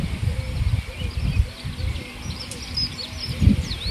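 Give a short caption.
Small birds chirping and twittering, with wind gusting on the microphone in low rumbles.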